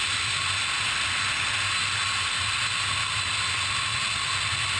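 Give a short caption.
Loud, steady rush of freefall wind buffeting a helmet camera's microphone.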